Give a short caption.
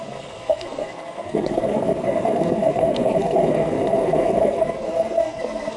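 Scuba regulator exhaust bubbling underwater as a diver breathes out.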